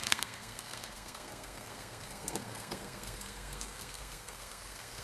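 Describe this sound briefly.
Fleischmann H0 model train running on its track.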